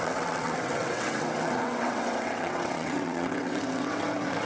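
Dirt-track modified race car's V8 engine running hard at speed around the track, loud and steady, its pitch dipping and rising about three seconds in.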